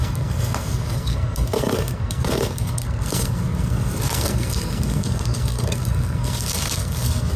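Plastic parcel wrapping and packing tape crinkling and crackling as the package is cut and pulled open by hand, in irregular rustles, the loudest about two seconds in and again half a second later. A steady low hum runs underneath.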